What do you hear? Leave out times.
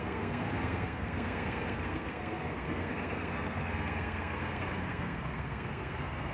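Heavy truck's diesel engine running steadily, with a low hum under general street noise.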